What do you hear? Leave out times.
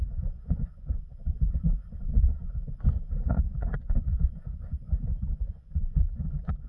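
Wind rumbling and buffeting on the microphone aboard a small boat at sea, low and uneven throughout.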